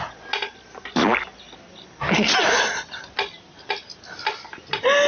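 A series of fart sounds of different lengths, the last a short pitched blurt that rises and falls, with laughing in between.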